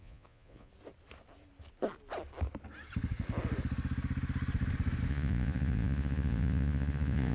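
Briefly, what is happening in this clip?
A few light clicks.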